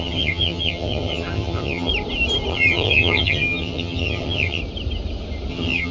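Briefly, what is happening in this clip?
Chickens clucking faintly.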